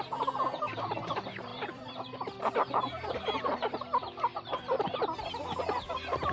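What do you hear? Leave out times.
A flock of chickens clucking and chattering, many short overlapping calls from several birds at once with no pause.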